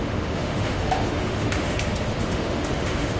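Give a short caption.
A German shepherd–husky mix dog nibbling a raw carrot stick in small bites: a few short crisp crunches and tooth clicks.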